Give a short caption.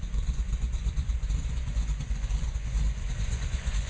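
1972 Ford pickup's V8 engine idling steadily.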